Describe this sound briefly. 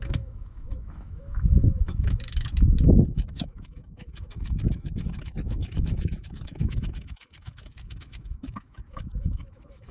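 Hand tools working on the shift-linkage and shifter-bracket bolts under a car: irregular metal clinks and knocks.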